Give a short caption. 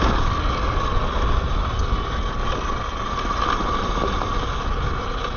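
Talaria Sting R MX4 electric dirt bike riding a rough dirt trail.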